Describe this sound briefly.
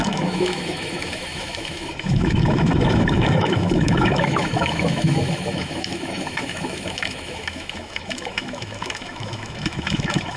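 Scuba diver's exhaled breath bubbling out of the regulator, recorded underwater.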